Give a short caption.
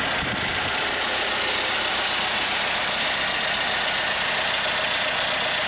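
Diesel engine of a John Deere 5125ML tractor idling steadily, its low note shifting slightly a couple of times.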